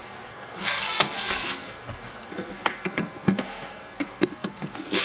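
DeWalt cordless impact driver running in a burst of about a second as it drives a screw into wooden blocking, followed by a run of irregular knocks and clicks, then a second burst starting near the end.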